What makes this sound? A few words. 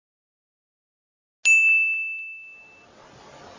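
spatula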